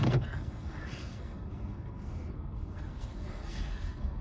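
Low, steady rumble of a Chevrolet car's engine and road noise heard from inside the cabin while driving, with a short thump at the very start.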